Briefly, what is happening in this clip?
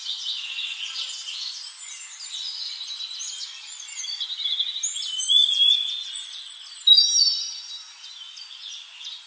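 Songbirds singing.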